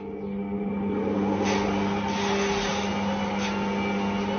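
Electric stand mixer starting up and running steadily as it kneads a batch of pizza dough: a motor hum with a steady tone that builds over about the first second, then holds even.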